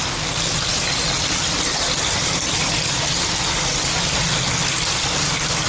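Steady background hiss with a low rumble underneath, unchanging throughout, with no distinct sound events.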